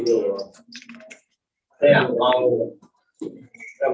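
Speech in two short stretches, with a few light clicks between them.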